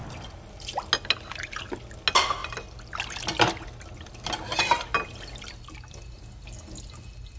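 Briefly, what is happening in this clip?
Water from a kitchen tap dripping and splashing in a sink, broken by scattered short, sharp knocks.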